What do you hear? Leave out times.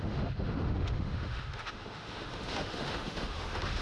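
Wind buffeting the microphone over the rumble and rattle of a dirt bike rolling slowly down rough grassy ground, with scattered sharp knocks from the bumps.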